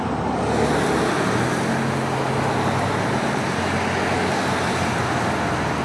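Steady rushing outdoor background noise with no clear events, with a faint low hum for a couple of seconds starting about a second in.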